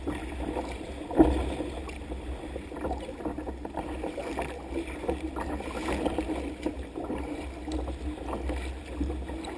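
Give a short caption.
Sea kayak hull moving through choppy water: steady, muffled splashing and slapping of small waves against the hull over a low rumble, with a few sharper knocks.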